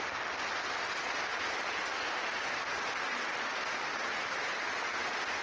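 Congregation applauding steadily, many hands clapping together.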